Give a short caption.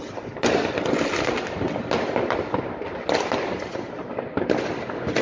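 New Year's Eve fireworks across a city: many rockets and firecrackers going off at once, a continuous rumbling crackle broken by frequent sharp bangs.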